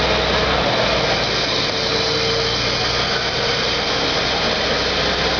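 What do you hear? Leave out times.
Fire service aerial ladder truck's engine running steadily with its ladder raised, and voices in the background.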